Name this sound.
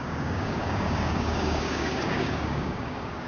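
road traffic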